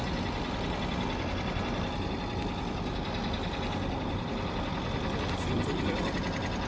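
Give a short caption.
Steady low engine rumble.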